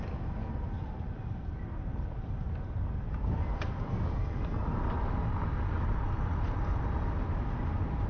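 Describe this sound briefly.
Car driving slowly along a city street.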